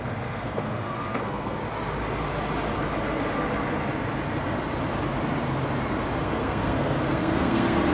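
Steady rumble and hiss of background vehicle noise, growing louder near the end.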